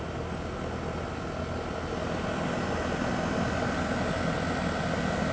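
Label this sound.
engine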